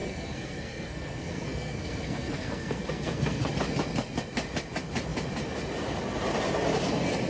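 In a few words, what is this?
passenger train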